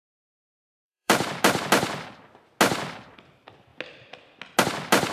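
After about a second of silence, gunshots in quick bursts: three in a row, a single one, then three more near the end, each with an echoing tail and a few fainter cracks in between.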